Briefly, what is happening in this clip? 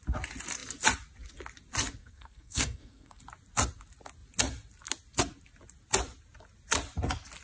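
Thick, glossy slime with makeup and clay mixed in being pressed, poked and stretched by hand: irregular sticky crackling and popping clicks, coming in clusters with a couple of quieter pauses.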